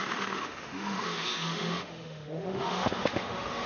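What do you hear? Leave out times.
Modified Volvo 940's engine revving hard and accelerating past, its pitch rising several times.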